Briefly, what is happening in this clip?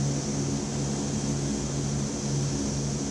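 Boeing B-29 Superfortress's four Wright R-3350 radial engines and propellers running in flight, heard inside the cabin as a steady drone with a low hum.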